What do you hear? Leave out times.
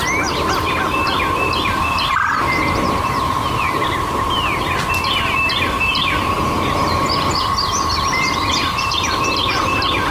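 Steady, even drone of a distant periodical cicada chorus.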